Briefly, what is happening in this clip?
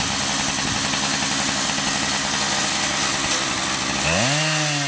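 Chainsaw on a mobile chainsaw sawmill idling steadily.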